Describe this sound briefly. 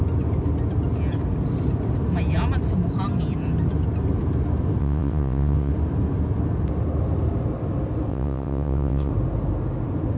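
Steady low road and engine noise inside the cabin of a car driving at speed on a highway.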